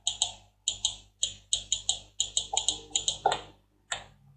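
Quick, light clicking of computer input buttons, about four clicks a second, many in close pairs, thinning out near the end.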